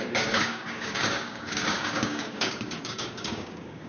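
Irregular scuffing and rustling noises with short clicks, close to the microphone, fading near the end.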